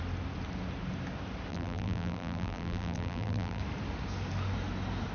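A cat eating wet food from a foil tray, with a few faint clicks of chewing and licking, over a steady low hum.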